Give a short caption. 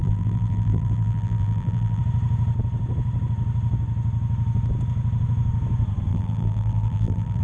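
Cruiser motorcycle engine running at low speed.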